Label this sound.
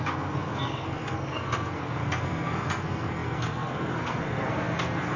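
saw set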